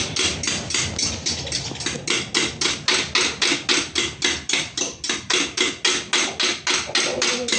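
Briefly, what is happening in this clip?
Fork beating eggs by hand in a bowl.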